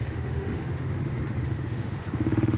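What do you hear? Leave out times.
Motorcycle engine running close by.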